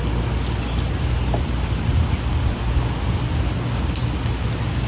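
Light rain ambience over a steady low rumble, with scattered ticks of falling drops (the sharpest about four seconds in) and a couple of faint, short bird chirps.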